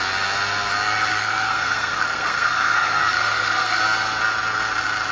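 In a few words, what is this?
moped engine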